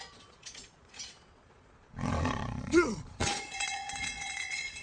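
Jaguar snarling, about two seconds in, with a roar that slides down in pitch. It is followed by a ringing metallic sound that lasts to the end.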